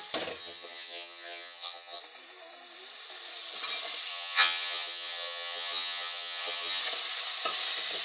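Tomato, onion and ginger-garlic paste sizzling as they fry in oil in a steel pot, stirred with a steel ladle that scrapes and clinks against the pot. The sizzle grows louder about three and a half seconds in, and the ladle knocks sharply on the pot just before the middle.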